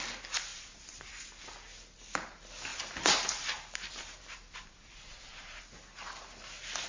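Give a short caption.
Paper pages of a printed workbook being turned and handled on a table: faint rustles and light knocks.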